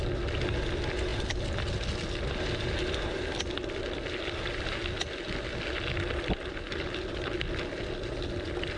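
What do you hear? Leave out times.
Steady rush of wind on the microphone over the rolling noise of a gravel bike's tyres on a dirt trail, with scattered small knocks and rattles from the bike.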